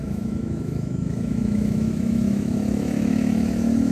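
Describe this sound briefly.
Engine of a passing motor vehicle.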